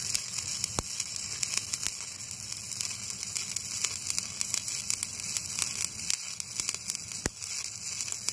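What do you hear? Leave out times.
Stick (shielded metal arc) welding arc crackling and sizzling steadily as a continuous bead is run on mild-steel checker plate, with scattered sharp pops.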